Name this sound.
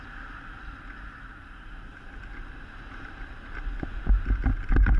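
wind noise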